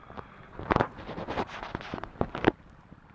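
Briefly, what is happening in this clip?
Low, steady outdoor wind-and-water ambience by calm shallow sea.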